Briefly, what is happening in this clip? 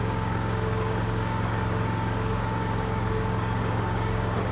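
Wolfe Ridge Pro 28C log splitter's engine running steadily at an even speed, a constant low hum with a steady higher tone over it.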